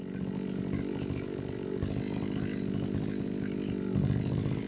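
Kioritz 26cc two-stroke brush cutter engine (34 mm bore, separate oil injection) running steadily, getting louder about half a second in as it picks up speed. Its sound is strong enough that it is likened to a larger 38 mm-bore engine.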